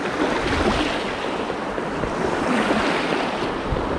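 Surf washing over the shallows in a steady hiss that swells twice.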